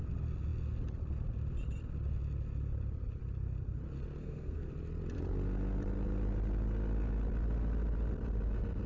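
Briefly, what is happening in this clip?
Yamaha Aerox 155 scooter's single-cylinder engine and exhaust, heard from the rider's seat, running through stop-and-go riding.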